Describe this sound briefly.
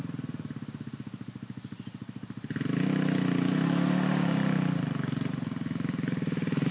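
Dirt bike engine idling steadily with a fast, even pulse.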